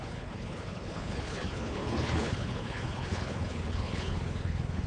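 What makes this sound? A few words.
street traffic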